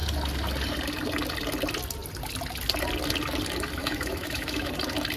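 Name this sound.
pouring water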